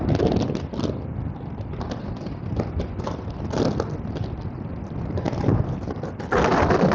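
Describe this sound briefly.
Motorcycle ride heard from the rider's microphone: wind buffeting the mic over the running bike.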